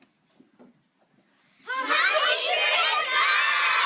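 A class of young children shouting and cheering together, all at once. It starts suddenly about two seconds in after a little quiet shuffling and stays loud to the end.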